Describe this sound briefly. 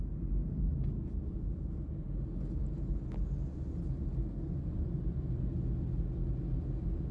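Steady low rumble of a vehicle driving along a road, with engine and tyre noise and no distinct events.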